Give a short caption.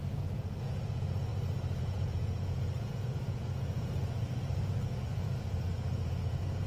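Truck engine running steadily while under way, a constant low drone mixed with road noise, heard from inside the cab.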